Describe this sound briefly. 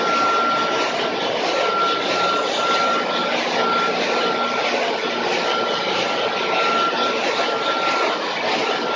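Ship's engine-room machinery running: a loud, steady, even din from the engines and pumps, with a single high-pitched beep sounding on and off irregularly over it.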